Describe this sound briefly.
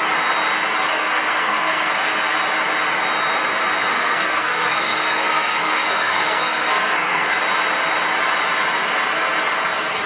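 Electric heat gun switched on and blowing steadily over wet epoxy resin.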